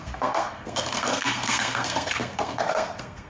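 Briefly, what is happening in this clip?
Plastic sport-stacking cups clacking in a quick, dense run of clicks as they are stacked up into pyramids and brought back down on a stacking mat.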